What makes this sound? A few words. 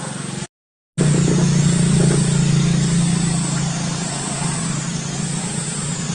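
engine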